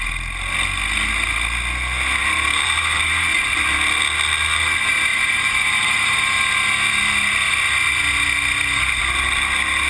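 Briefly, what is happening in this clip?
Motor vehicle engine running on the move, its note rising and falling in steps as the revs change, over a steady high hiss.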